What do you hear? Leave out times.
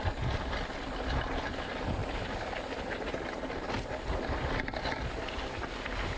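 A mountain bike riding along a dirt trail: wind rumbling on the microphone, with the tyres and bike rattling over the rough ground in an uneven, continuous noise.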